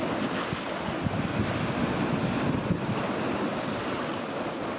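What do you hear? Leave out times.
Baltic Sea waves breaking and washing over shoreline rocks in a continuous surging wash, with wind buffeting the camcorder's built-in microphone.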